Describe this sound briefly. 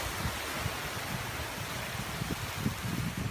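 Small waves breaking and washing up over the sand in the shallows, with wind buffeting the microphone.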